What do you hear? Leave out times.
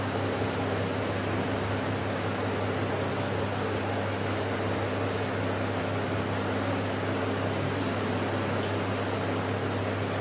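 Steady electric motor hum with a constant rush of moving air, unchanging throughout.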